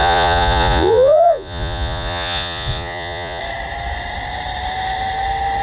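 Zip-line trolley pulleys running along the steel cable: a whirring hiss with a faint whine that rises slowly in pitch as speed builds. A short swooping cry about a second in, after which the sound drops in level.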